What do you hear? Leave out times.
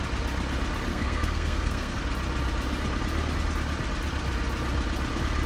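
Freshly overhauled VMZ T-28 tractor diesel engine, air-cooled, running on the bench at a steady idle.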